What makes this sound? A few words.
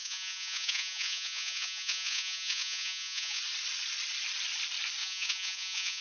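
frying fish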